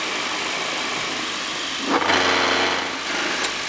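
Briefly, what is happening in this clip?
Motor-driven wood lathe running steadily as it spins a turned wooden flower stand.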